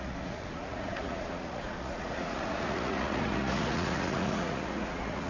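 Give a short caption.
A car passing on a town street.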